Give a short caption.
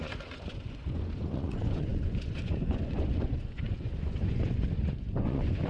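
Mountain-bike descent heard from a camera on the rider: steady wind rush on the microphone with tyres rolling over a gravelly dirt trail and many short clicks and knocks as the hardtail cross-country bike rattles over bumps.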